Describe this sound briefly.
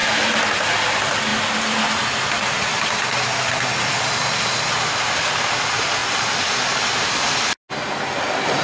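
Model railway trains running along the layout's track.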